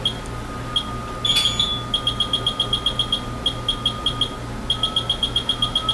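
Vitrek 952i electrical safety analyzer beeping once for each press of its arrow keys as a name is scrolled through the alphabet: short high beeps, a few single ones at first, then quick runs of about six a second, with one louder beep and click about one and a half seconds in.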